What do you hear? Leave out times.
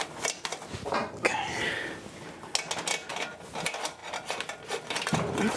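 Rapid light clicking and clatter of hand tools and metal parts being handled.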